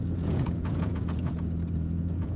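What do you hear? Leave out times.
Pickup truck driving.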